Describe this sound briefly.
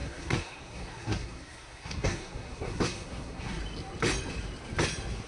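Passenger train coach wheels clattering over rail joints and crossovers: an irregular run of sharp knocks over a continuous rolling rumble, heard from the coach doorway.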